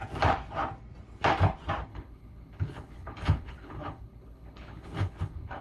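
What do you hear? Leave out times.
Kitchen knife chopping bora (yard-long beans) on a wooden cutting board.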